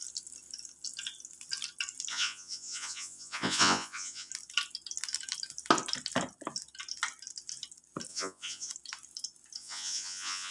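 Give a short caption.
Slices of Spam frying in hot oil in a pan.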